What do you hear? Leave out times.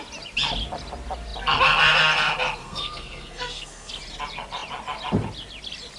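A flock of domestic geese honking and calling back and forth. The calls come in scattered bursts.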